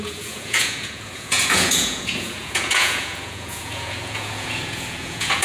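Metal clicks and knocks from hands working parts into an electrical breaker panel, a few separate strikes with the loudest near the end.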